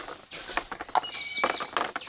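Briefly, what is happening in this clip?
Small terracotta bowls knocked and clacked against each other and the woven bamboo tray as a child handles them: a run of irregular light knocks.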